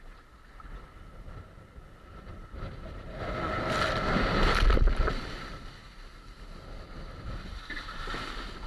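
Rider sliding down a waterslide: water and air rush over the action camera, building to a loud peak with a thump about five seconds in, then settling to a quieter rush.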